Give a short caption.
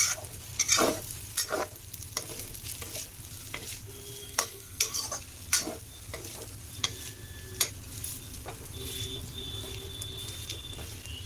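A spatula scraping and knocking against a metal kadai while stir-frying rice, with a light sizzle underneath.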